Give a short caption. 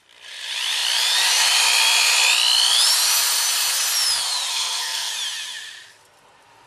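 Power drill with a 3/16-inch bit boring a hole through the thin metal of a stove body.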